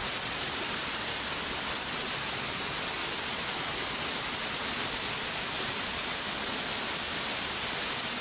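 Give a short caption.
Waterfall.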